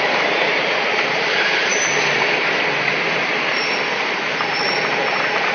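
Steady outdoor background noise, with a few faint high-pitched chirps.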